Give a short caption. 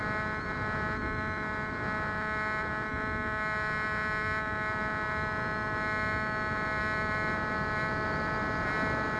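Steady high whine of a Bixler model glider's electric pusher motor and propeller in flight, over a rush of wind noise.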